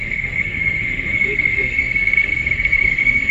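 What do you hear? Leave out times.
Cicadas droning: a steady, unbroken high-pitched buzz from the treetops.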